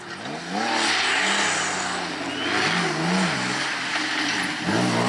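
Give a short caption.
Engines of off-road race cars revving hard as they climb past close by, the pitch repeatedly rising and dropping with throttle and gear changes.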